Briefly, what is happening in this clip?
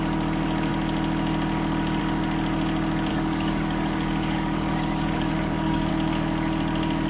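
John Deere 1023E compact tractor's three-cylinder diesel engine running steadily.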